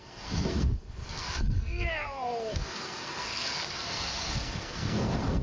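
Wind rushing and buffeting over a phone microphone on a Slingshot catapult ride, with gusts of low rumble. About one and a half seconds in, a voice gives one drawn-out falling cry.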